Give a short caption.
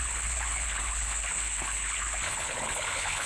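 River water flowing and trickling steadily, with a steady high-pitched tone above it.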